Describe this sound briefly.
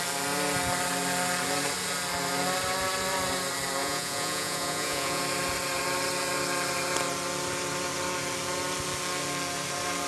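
F450 quadcopter's brushless motors and propellers whining as it hovers, several tones drifting slightly up and down in pitch as the motors adjust speed.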